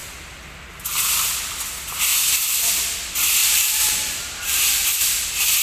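Long steel rebars being dragged through a pile of other rebar, a hissing metal-on-metal scrape. It starts about a second in and comes in about five pulls, each a second or so long.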